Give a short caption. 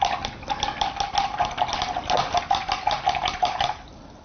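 A paintbrush being rinsed in a plastic water jar.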